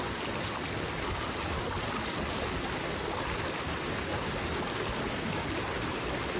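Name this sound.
stream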